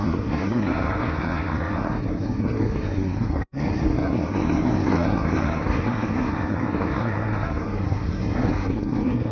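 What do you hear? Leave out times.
Suzuki DRZ400E's single-cylinder four-stroke engine running under riding load, heard from the rider's seat. Its pitch rises and falls as the throttle is worked.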